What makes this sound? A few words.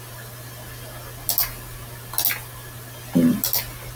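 computer mouse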